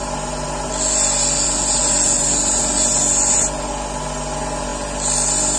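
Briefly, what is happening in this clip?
Bench grinder running with a cloth buffing wheel while an epoxy-resin knife handle is pressed against it in repeated passes.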